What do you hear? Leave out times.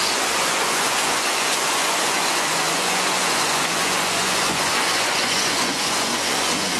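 An off-road SUV's engine labouring in mud.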